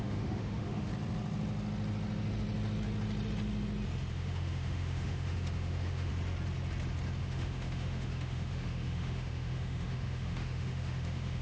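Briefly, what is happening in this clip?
Engine of an open-sided vehicle running while under way.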